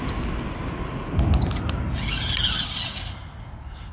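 Spinning reel being cranked under load while reeling in a hooked fish: irregular quick clicks and a mechanical rattle from the reel, with a low handling bump about one and a half seconds in. The sound fades toward the end.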